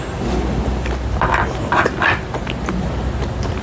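Close-miked chewing of a mouthful of steamed chicken momo, with wet mouth sounds that come in a short cluster, loudest a little after one and a half seconds in, and a light click right at the start.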